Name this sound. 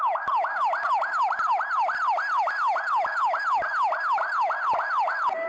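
siren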